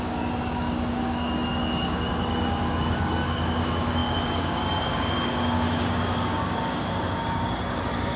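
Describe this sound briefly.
Diesel-hauled commuter train pulling out and gathering speed: the locomotive's engine runs under load with a whine that rises slowly in pitch as the train accelerates.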